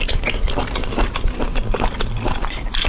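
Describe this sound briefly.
Close-miked chewing and biting of firm abalone meat, with many short, irregular clicks of the mouth at work.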